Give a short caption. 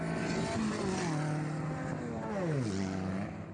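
Race car engines on a dirt track, revving high and falling away as the cars run the course.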